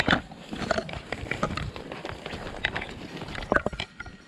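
Footsteps crunching through dry leaves and underbrush, with stems and twigs snapping and brush rustling against the body as a person pushes through thick cover, in an irregular run of crackles and snaps.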